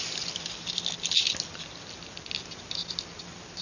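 Die-cast model Mustangs handled in the fingers: faint scattered clicks and rattles of metal and plastic, with one sharper click about one and a half seconds in.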